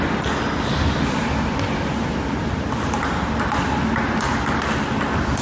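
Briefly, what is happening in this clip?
Table tennis ball clicking off rubber paddles and the table top during rallies: many quick, sharp taps at an irregular rhythm.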